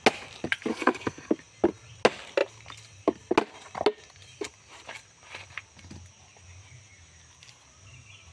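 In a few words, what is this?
chopping bamboo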